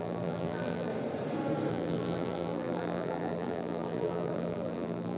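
Steady, loud background din of a large, echoing sports hall: indistinct voices blended with constant room noise, with no single sound standing out.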